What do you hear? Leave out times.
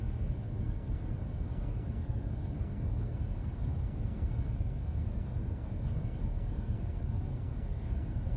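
Car cabin noise while driving: a steady low rumble of engine and tyres on a snow-covered road.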